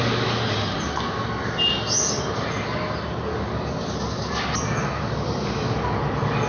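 Small birds chirping in the background: several short, high chirps a second or so apart, over a low steady hum, with a couple of faint knocks midway.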